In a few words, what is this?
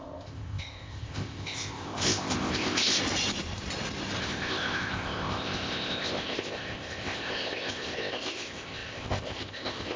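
passenger train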